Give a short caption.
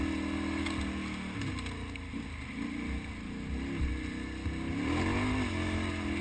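Can-Am Outlander XXC ATV engine running hard on a race trail, its pitch rising and falling with the throttle, with sharp knocks now and then.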